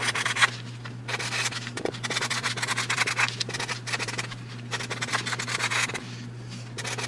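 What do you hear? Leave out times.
Sharpie marker writing on a card, in short irregular strokes with brief pauses, as a handwritten note is written; a low steady hum underneath.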